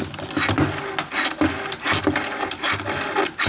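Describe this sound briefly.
Corded desk telephone being dialed: a run of irregular clicks and knocks from the dial and handset.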